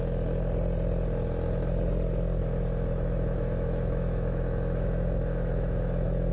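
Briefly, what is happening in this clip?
Small fishing boat's motor running steadily while trolling.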